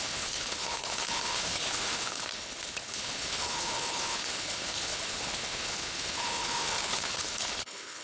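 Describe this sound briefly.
Sliced onions sizzling in hot oil in a stainless steel pressure cooker: a steady hiss.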